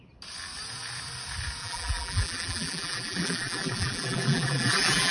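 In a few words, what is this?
power drill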